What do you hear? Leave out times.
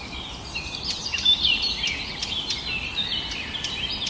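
Birds singing and chirping.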